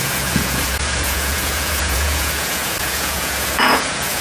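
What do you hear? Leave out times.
Diced chicken and yam bean sizzling steadily in a frying pan, stirred now and then with a silicone spatula.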